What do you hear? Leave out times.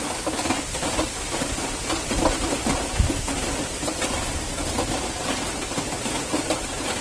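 Steady rain hiss of a night thunderstorm.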